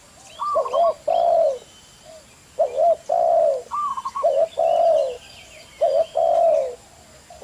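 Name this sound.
dove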